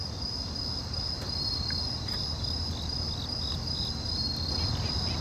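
Night insects calling in a steady high chorus, with a series of short repeated chirps from another insect in the middle. The calls are a late-summer and early-autumn mix.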